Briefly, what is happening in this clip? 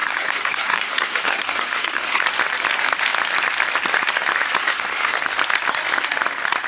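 Audience applauding.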